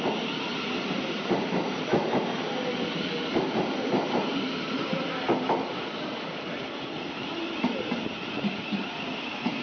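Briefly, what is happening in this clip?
Electric multiple-unit passenger train running along a station platform: wheels clicking over rail joints, with a steady high whine.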